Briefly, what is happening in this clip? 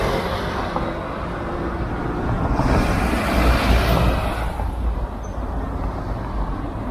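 Street traffic over a steady low rumble, with vehicles passing.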